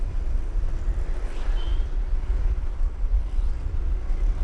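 City road traffic heard from a moving vehicle, under a heavy low rumble of wind on the microphone. A short high-pitched beep sounds about two seconds in.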